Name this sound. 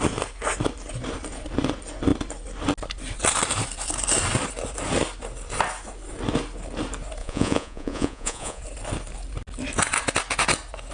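ice eating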